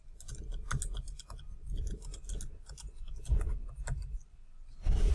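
Typing on a computer keyboard: a run of irregular key clicks. A short, louder burst of noise comes about five seconds in.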